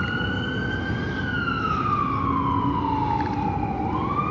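Fire truck siren on a slow wail: the pitch climbs during the first second or so, falls for nearly three seconds, and starts to climb again near the end.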